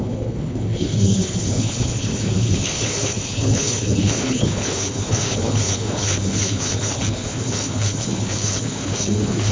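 Dental drill (handpiece) starting about half a second in with a hiss and a thin whine that rises in pitch, steps higher about four and a half seconds in and holds, with repeated short bursts. It is grinding down a premature contact on a tooth's cusp slope to adjust the patient's bite.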